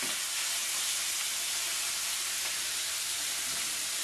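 Raw bacon slices sizzling steadily in a very hot frying pan as they start to fry, an even high hiss.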